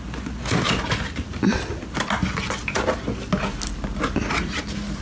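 Cardboard product box being opened and handled: irregular rustles of the flaps and paper packing, with a few sharp clicks and taps.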